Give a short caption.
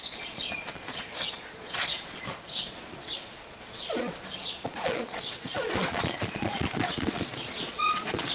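A litter of puppies play-fighting: scuffling and scrabbling paws with many small taps and knocks, and short high squeaks now and then.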